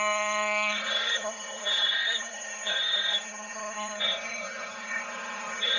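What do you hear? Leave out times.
Several fire alarm horns and sirens sounding together in alarm: steady tones, slow rising sweeps, and a horn pulsing in groups of three (the temporal-three evacuation pattern), triggered by a tripped photoelectric smoke detector.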